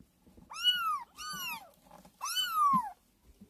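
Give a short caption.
Young kitten meowing over and over.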